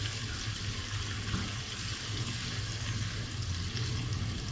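Sliced onions and whole spices frying in hot oil in a nonstick pot: a steady sizzle as a spatula stirs them.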